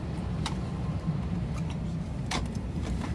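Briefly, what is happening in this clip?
Airliner cabin ambience at the gate: the Airbus A320neo cabin's steady low air-conditioning hum.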